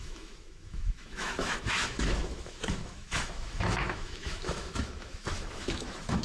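Footsteps crunching on the sand and gravel floor of a narrow sandstone slot canyon, an uneven walking rhythm of about one or two steps a second, with a few louder scuffs in the middle.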